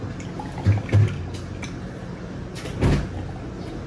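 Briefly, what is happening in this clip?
A person drinking iced water from a glass mug, with a few close, low gulping swallows.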